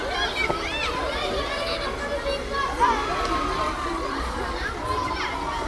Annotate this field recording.
Sounds of the Neufbois school, where children are playing.